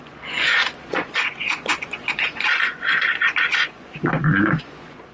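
Fabric rustling with irregular clicks and light metallic jingling from the purse's metal zipper pulls as the stacked pockets are handled and positioned under the sewing machine's presser foot.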